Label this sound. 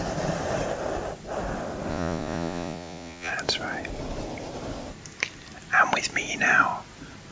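whisper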